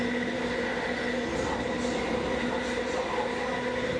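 Running sound of a KCR East Rail MLR electric multiple unit, heard from motor car 205: the nose-suspended traction motors and gears whine at a steady pitch over the rumble of wheels on rail, with the train holding a constant speed.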